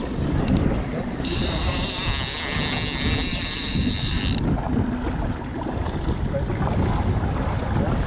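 Wind buffeting the microphone on a boat at sea, a steady rumbling rush. About a second in, a high-pitched whirring hiss starts abruptly, runs for about three seconds and cuts off suddenly.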